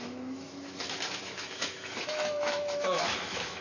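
Packing wrap rustling and crinkling as a part is pulled from a shipping box and unwrapped, with a short hummed vocal sound near the start and a held 'ooh' that slides down near the end.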